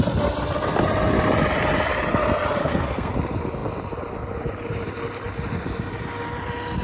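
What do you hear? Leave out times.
Pro Boat Blackjack 42 RC boat's 8S brushless motor whining as the boat runs across the water.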